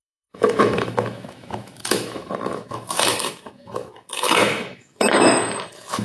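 A rubber boot sole and leather upper handled and scraped with a small hand tool: short scraping, rustling strokes about a second apart, starting about half a second in.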